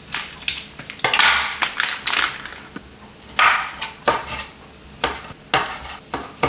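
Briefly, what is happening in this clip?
Chef's knife chopping on a wooden cutting board, one cut at a time through onion and meat.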